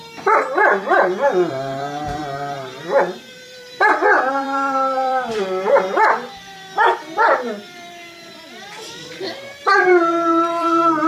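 German Shepherd howling at a fire truck siren: long wavering howls that bend in pitch, broken by quick clusters of short yips and barks.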